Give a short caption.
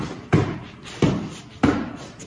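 Hayabusa T3 boxing gloves landing body punches on a person's torso.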